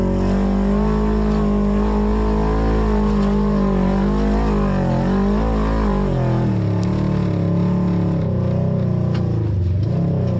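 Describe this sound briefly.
Off-road vehicle engine running under throttle.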